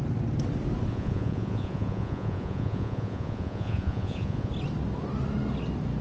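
Outdoor ambience: a steady low rumble with a few faint bird chirps in the second half.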